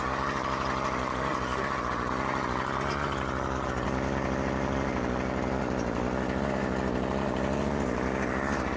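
Toro walk-behind lawn mower's engine running steadily, a little louder from about four seconds in and easing off slightly near the end.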